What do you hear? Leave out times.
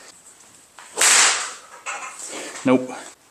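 Golf club swung at balls off a turf hitting mat.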